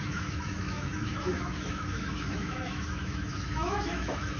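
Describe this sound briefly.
Steady low room hum with a faint constant tone.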